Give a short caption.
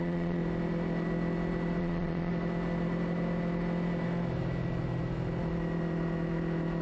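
Yamaha YZF-R3's 321 cc parallel-twin engine through an Akrapovic full-system exhaust, running steadily under way.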